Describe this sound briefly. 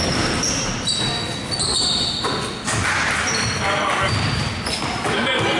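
Basketball game sounds on a hardwood court.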